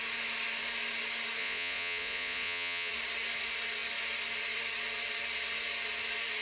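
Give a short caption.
Countertop blender running with a steady motor hum, puréeing cooked carrot, cilantro and bean broth into a liquid.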